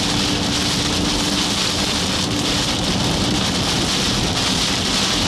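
Heavy rain from a severe thunderstorm beating on a car driving through it, heard inside the cabin as a loud, steady hiss over low road rumble.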